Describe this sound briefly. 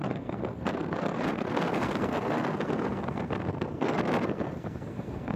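Wind buffeting the phone's microphone in a loud, uneven rush, over the noise of road traffic.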